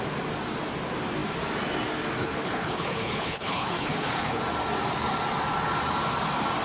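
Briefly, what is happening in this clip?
Four jet engines of a Boeing 747 freighter on final approach to landing: a steady jet rumble that grows slightly louder as the aircraft nears.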